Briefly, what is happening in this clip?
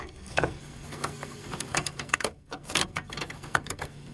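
Wrench and 17 mm deep socket working the engine-mount bolts: irregular clusters of ratchet-like clicking and metal clanks against engine-bay parts, over a steady low hum.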